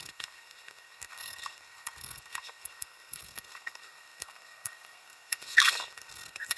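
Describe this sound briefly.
Small clicks, taps and scratchy rustles of hands fitting a circuit board and ribbon cables into a field monitor's plastic housing.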